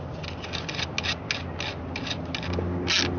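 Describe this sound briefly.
Hands working at a car battery's positive terminal.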